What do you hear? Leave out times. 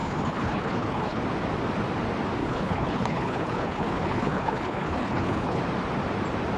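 A steady, even hiss of outdoor background noise.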